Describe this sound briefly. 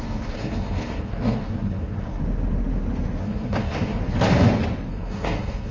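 Automated side-loader garbage truck running steadily while its hydraulic arm lifts a trash cart and tips it into the hopper. A few sharp bangs and clatter as the cart is emptied and knocks against the arm.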